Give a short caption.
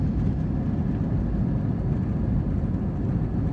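Inside the cabin of an Airbus A320.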